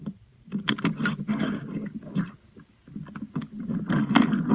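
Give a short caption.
Die-cast toy cars being rolled and pushed by hand across a wooden floor: a low rumble of small wheels in several spells, with sharp clicks and knocks as the cars are picked up and set down.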